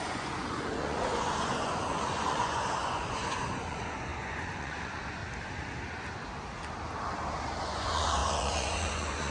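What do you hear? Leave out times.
Sea surf breaking and washing up a sand beach.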